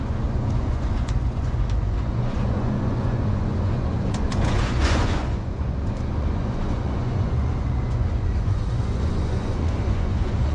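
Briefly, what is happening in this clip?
Delivery step van driving, with a steady low engine hum and road noise filling the cab. Sharp knocks and rattles come now and then.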